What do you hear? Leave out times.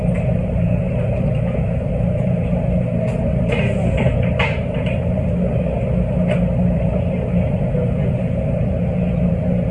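Steady low drone of laundromat dryers and washing machines running.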